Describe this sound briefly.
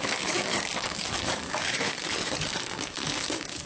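Plastic shrink-wrap being torn and peeled off a DVD case by hand.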